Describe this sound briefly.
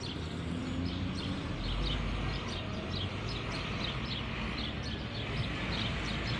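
Outdoor park ambience.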